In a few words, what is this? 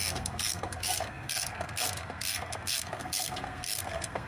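ratchet wrench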